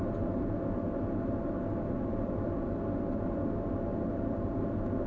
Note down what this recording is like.
(binaural recording) standing on a corner of a service complex. hard to the left a sound of a steam vent. the hum of the vent is cut of on the right side as I stood right on the corner of the building, half of my head exposed to the vent, half not. behind a wall is a dry cleaning service. on the right side you can hear gentle crackles of the wall being shaken by the cleaning machines. (roland r-07 + luhd PM-01 bins)